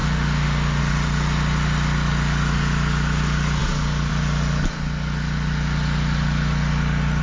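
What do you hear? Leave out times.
Toro zero-turn mower running steadily with its blades engaged, mulching leaves: a constant engine hum under an even rushing of the cutting deck.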